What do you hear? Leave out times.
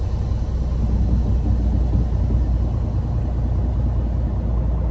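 Peterbilt 389 semi truck's diesel engine running with a steady low drone.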